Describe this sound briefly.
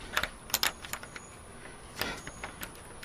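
A rusty key rattling and clicking in a brass Schlage deadbolt as it is jiggled and worked in the lock: irregular sharp metallic clicks.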